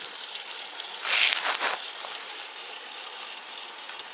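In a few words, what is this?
bird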